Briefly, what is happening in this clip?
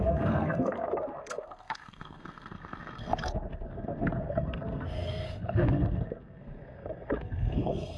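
Scuba diver's breathing heard underwater.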